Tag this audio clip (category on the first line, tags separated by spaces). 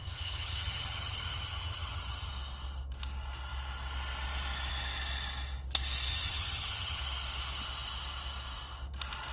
Sound effects > Human sounds and actions
breath inhale exhale Blue-Snowball breathing-machine human voldyne Blue-brand